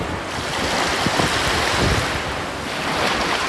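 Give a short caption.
Sea surf and wind on a beach.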